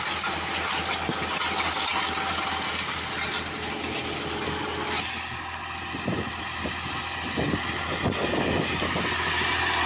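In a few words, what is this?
tractor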